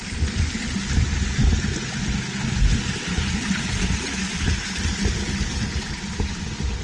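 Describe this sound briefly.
Steady trickling and splashing of water running into a stone-edged pond, with irregular low thumps of footsteps on the path underneath.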